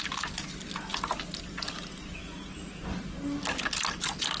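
Wet ground coconut being emptied from a stainless-steel mixer jar into a steel strainer: scattered clinks and taps of metal on metal, a quieter stretch in the middle, then a quick run of clicks near the end.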